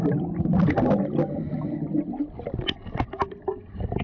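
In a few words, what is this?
scuba bubbles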